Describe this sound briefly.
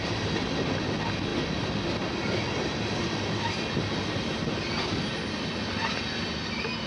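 Freight train of covered hopper cars rolling past, its steel wheels rumbling and clattering steadily over the rail joints.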